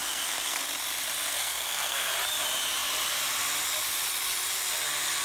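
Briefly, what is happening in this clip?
O-CONN 24V cordless mini chainsaw running under load, its chain cutting through wood with a steady high-pitched motor whine and the rasp of the cut.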